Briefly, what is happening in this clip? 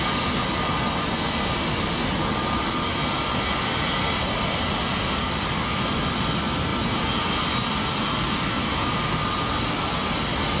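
Jet aircraft engines running steadily: a continuous rushing noise with a steady high turbine whine, unchanging in level.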